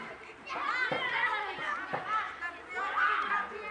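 Children playing: many young voices calling out and talking over one another at once, with no clear words.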